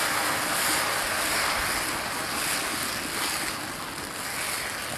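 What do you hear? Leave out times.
Dosa batter sizzling on a hot, oiled iron tawa while a ladle spreads it in circles: a steady hiss that slowly fades.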